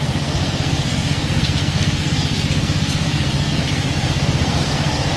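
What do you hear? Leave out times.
A steady low hum, with faint short bird chirps scattered over it.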